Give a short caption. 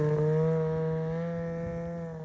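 Snowmobile engine held at high revs as the sled pulls away, its steady note fading with distance.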